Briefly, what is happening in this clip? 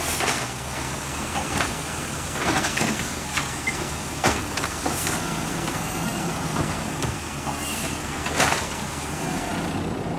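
Natural-gas-powered automated side-loader garbage truck at work.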